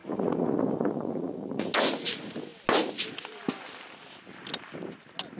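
Rifle shots on an F-Class firing line: two loud, sharp reports about a second apart near the middle, then fainter shots from farther down the line.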